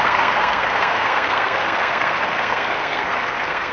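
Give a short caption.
Applause.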